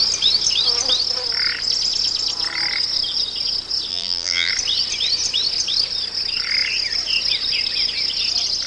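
Outdoor ambience of birds chirping in quick repeated runs over a steady high trill of insects; it cuts out just before the end.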